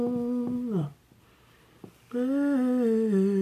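A woman humming a slow gospel tune: one long held note that slides down and stops about half a second in, then, after a short pause, another long note that wavers and dips.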